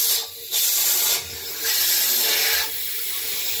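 Compressed air hissing out of a homemade vapor blaster's blast gun in three short bursts, each under a second long, as the air is turned up.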